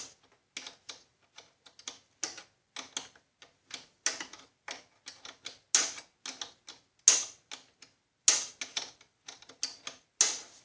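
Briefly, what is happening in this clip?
Metal wrench clicking and clinking on the brake adjusting nut of a garden tractor's transaxle as it is turned in short strokes.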